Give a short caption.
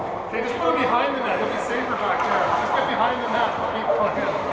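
Reverberant, overlapping chatter of several hockey players' voices echoing in an ice rink, with occasional sharp knocks and bangs scattered through it.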